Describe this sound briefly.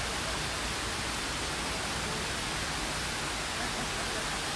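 A steady, even hiss with no separate sounds standing out of it.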